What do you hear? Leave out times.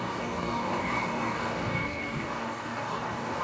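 Electric dirt bike's motor whining while riding.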